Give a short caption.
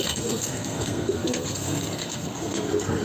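Domestic pigeons cooing, low and repeated throughout, with scattered sharp clicks and rustles mixed in.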